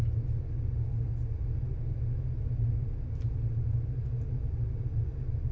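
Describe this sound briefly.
Steady low rumble of a ship's machinery below decks, with a faint hum over it.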